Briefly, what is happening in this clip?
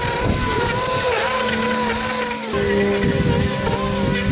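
Battery-powered electric lawn equipment running.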